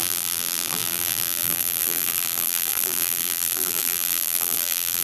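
Green chillies and onions sizzling in oil in a steel kadai while a steel spoon stirs in freshly added coriander and mint leaves. The sizzle grows a little louder about two seconds in.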